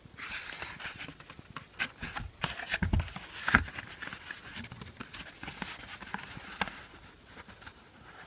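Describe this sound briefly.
A small cardboard box being handled and opened to take out a pair of diagonal cutting pliers: rustling and scraping of the card with many scattered light clicks and a few dull taps.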